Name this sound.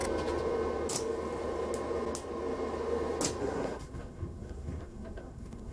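welding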